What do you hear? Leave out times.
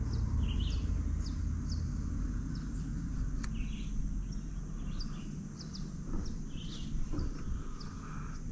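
Birds giving many short, high chirps and calls over a steady low rumble.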